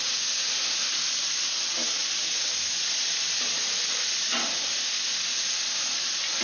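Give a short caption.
Chopped onions sizzling in oil on a hot plancha griddle, a steady frying hiss.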